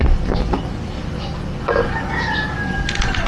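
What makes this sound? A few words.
rooster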